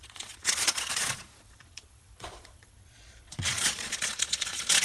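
Rustling of foam packing peanuts in a cardboard box, then, after a quieter stretch, a small plastic zip-lock bag crinkling as it is handled and pulled open, from about three and a half seconds in.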